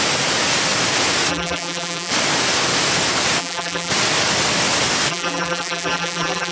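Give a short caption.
Smoo Cave's underground waterfall pouring into its plunge pool inside the rock chamber: a steady, unbroken rush of heavy, fast-falling water.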